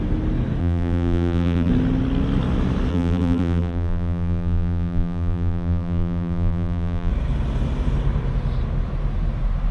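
Engine of a slowly moving vehicle, heard from inside the cab, with a steady low rumble. The engine note rises over a couple of seconds and drops about three seconds in, when a hiss also falls away.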